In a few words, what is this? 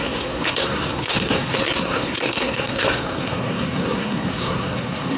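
cooking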